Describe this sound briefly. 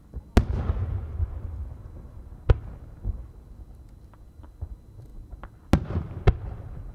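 Aerial firework shells bursting in the sky with chrysanthemum-pattern breaks.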